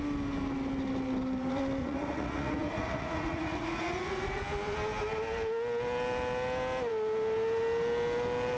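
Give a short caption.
600cc supersport motorcycle engine at race pace, heard from an onboard camera.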